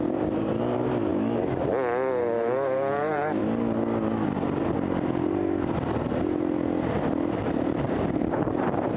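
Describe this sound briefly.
Off-road enduro motorcycle engine running under load.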